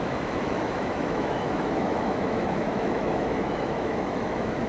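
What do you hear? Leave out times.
Steel wheels of a Toei Oedo Line 12-600 series subway train rolling slowly on curved track.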